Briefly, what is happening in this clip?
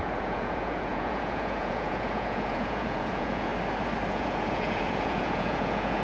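Class 47 diesel-electric locomotive's Sulzer twelve-cylinder engine working as it draws a train slowly along the platform, a steady drone that grows slowly louder.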